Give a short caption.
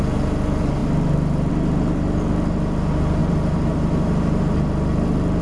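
Diesel engine of a Dennis Dart SLF bus with Alexander Enviro 200 body, heard from inside the saloon and driven hard.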